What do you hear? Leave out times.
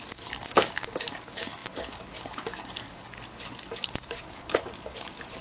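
Shiba Inu eating wet, rehydrated dog food from a stainless steel bowl: a quick, irregular run of wet licking and smacking sounds, with the tongue clicking against the metal bowl.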